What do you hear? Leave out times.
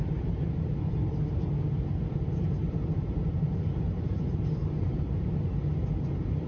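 Steady cabin roar of a jet airliner in flight, engine and airflow noise heard from a passenger seat, deep and unbroken.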